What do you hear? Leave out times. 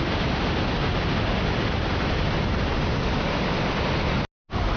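Steady, loud rush of a large waterfall.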